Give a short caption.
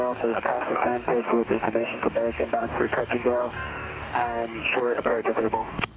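Voices over a light aircraft's radio and intercom headset audio, thin and cut off in the treble, with the steady drone of the single piston engine underneath.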